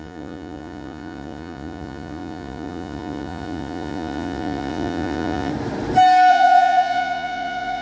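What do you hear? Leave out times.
An express train hauled by an electric locomotive approaching, its running noise growing steadily louder.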